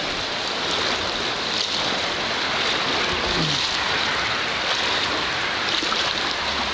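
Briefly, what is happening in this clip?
Steady rushing of a shallow, fast-flowing river over a rocky riffle.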